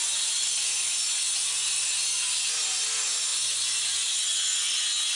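Handheld power saw with a small round blade running steadily as it cuts through a rotten plywood subfloor.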